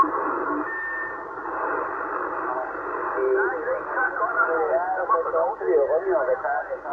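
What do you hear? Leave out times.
Receiver audio from a Yaesu transceiver being tuned down the 27 MHz CB band.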